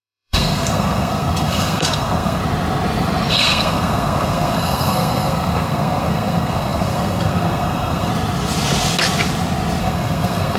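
Steady low hum and rumble of a parked car's cabin. It comes in after about a second of silence, with a small click about one and a half seconds in and a sharper click near the end.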